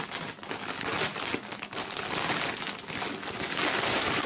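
Clear plastic wrapping film crinkling and rustling as it is pulled off a folded T-shirt by hand.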